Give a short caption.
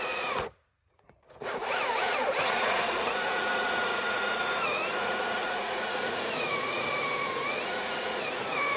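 Battery-powered top-handle chainsaw cutting through a large log, its electric motor whine dipping and recovering in pitch as the chain bogs in the wood.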